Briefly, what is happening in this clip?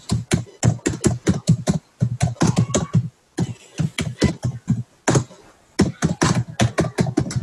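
Computer keyboard being typed on, keys clicking quietly in quick runs with a couple of short pauses.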